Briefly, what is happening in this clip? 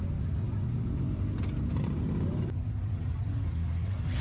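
Motorcycle engines running with a low rumble as bikes move slowly through a crowded street.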